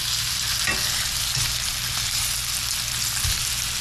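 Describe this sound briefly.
Floured trout fillets frying skin side down in hot oil in a pan: a steady sizzling hiss that slowly grows louder. A few sharp knocks come through it.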